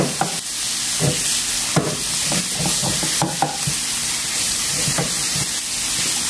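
Shrimp, squid and pen shell scallop sizzling in hot chili oil in a frying pan, stir-fried with a wooden spatula. A steady sizzle runs under irregular scraping strokes of the spatula against the pan, about one or two a second.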